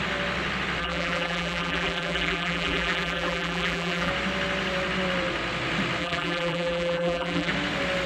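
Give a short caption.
Volvo EW130 wheeled excavator's diesel engine running steadily as it loads a truck, with a whine that wavers slightly in pitch over the steady engine sound.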